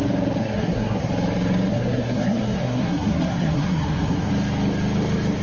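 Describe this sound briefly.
Can-Am Outlander 850 XMR ATV's V-twin engine running under load as it crawls through deep mud.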